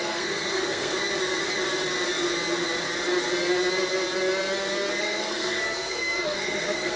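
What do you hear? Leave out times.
A superkart's 250cc two-stroke engine at racing revs, heard close up from on board. Its high, buzzing note climbs in pitch over and over and drops back between climbs as the kart accelerates, changes gear and slows for corners.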